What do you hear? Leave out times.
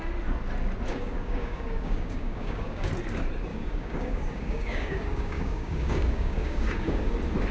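Hard-shell wheeled suitcase rolling along a jet bridge floor.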